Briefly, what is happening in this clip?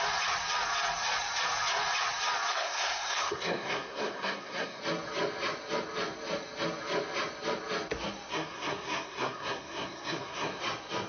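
Steam locomotive exhaust chuffs from a LokSound 5 DCC sound decoder with a Merchant Navy sound file, played through small model-railway speakers.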